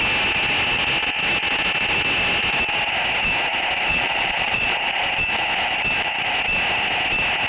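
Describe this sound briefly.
Model locomotive's small electric motor and gearing running steadily, a loud constant whine heard close up from on board the train, with fine rapid ticking from the wheels on the track.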